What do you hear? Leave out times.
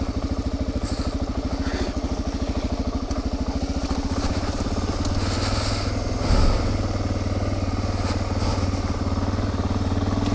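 Trail motorbike engine running as the bike is ridden slowly over a rough, wet track, the engine note rising and falling a little.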